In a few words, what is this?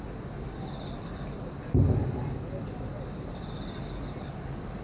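fireworks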